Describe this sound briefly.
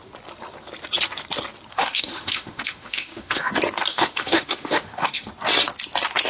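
A person slurping thick noodles from a bowl of broth in several bouts of quick, noisy sucks, with wet chewing between.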